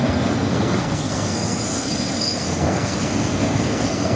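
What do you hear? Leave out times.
Freight train of autorack cars rolling past at a grade crossing: a steady rumble and rattle of steel wheels on rail, with high-pitched wheel squeal coming and going above it.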